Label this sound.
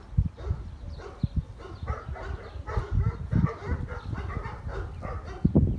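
puppy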